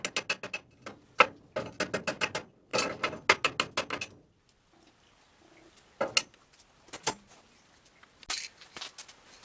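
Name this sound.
spray can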